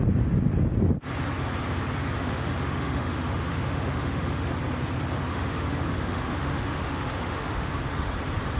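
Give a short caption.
Strong wind from a nearby tornado blasting across the microphone.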